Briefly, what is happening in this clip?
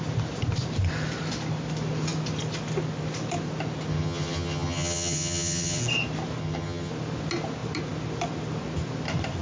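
Singer 66 sewing machine stitching through denim, its needle and feed clattering rapidly over a steady low hum. It runs in short bursts.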